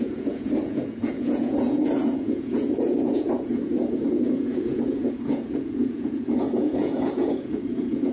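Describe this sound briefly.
Passenger train running along the track, heard from the rear of the last carriage: a steady rumble of wheels on rails with a quick, uneven pulsing and scattered clicks.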